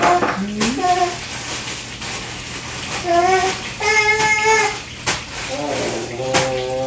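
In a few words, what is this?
running water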